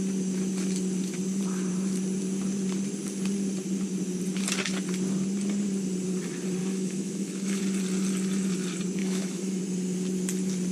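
Camping gas stove burner running with a steady low hum. A plastic food pack crinkles in the hands a few times, loudest about four and a half seconds in.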